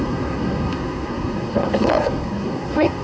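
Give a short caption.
Rustling and knocking as a small dog handles plastic sand toys at a plastic bucket.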